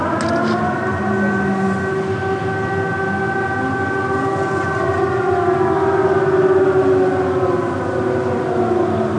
sirenes testing
every wednesday of each month, at 12, all the sirenes of the city are sounding for a test